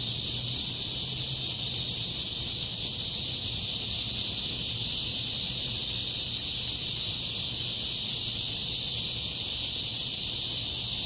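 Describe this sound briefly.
Steady, high-pitched chorus of insects singing, with no break or change, and a faint low hum underneath.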